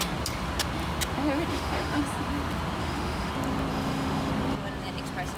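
Train platform ambience: a steady low rumble with a few sharp clicks in the first second, faint voices, and a steady pitched tone lasting about a second past the middle.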